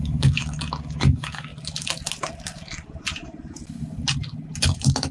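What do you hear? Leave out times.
A car tyre rolling over and crushing plastic toys and wrapped hard lollipops.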